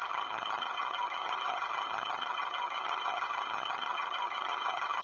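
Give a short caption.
Small motor of a toy tractor running with a steady whirr.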